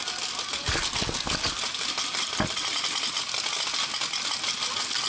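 Paintball markers firing across the field, a dense run of rapid pops and clicks, with a few closer knocks about a second in and again near the middle.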